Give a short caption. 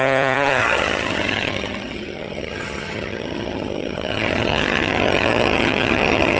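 Stihl two-stroke chainsaw running and cutting brush and saplings low in the snow. The engine swings up and down in several long revs as it bites.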